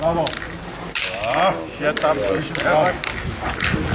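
Background voices talking, broken by several short, sharp clicks.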